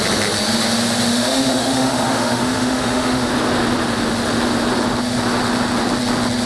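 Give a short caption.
Tricopter's three electric motors and propellers spinning up hard at takeoff.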